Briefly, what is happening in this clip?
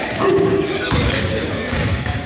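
Basketball dribbling on a hardwood gym floor, with sneakers squeaking and players calling out, echoing in a large gym.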